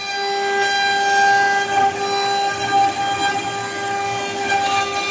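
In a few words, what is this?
CNC router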